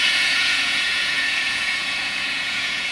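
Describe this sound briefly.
Compressed air hissing out of a freight train's air brake system.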